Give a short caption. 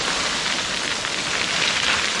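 Steady rush of river water, an even hiss with faint patters through it.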